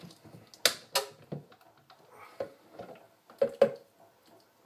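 Hard plastic clicks and knocks from a Ninja blender pitcher as its lid is unlatched and the stacked blade assembly is lifted out: a pair of sharp clicks about a second in, then a few lighter knocks, with another pair of clicks nearly four seconds in.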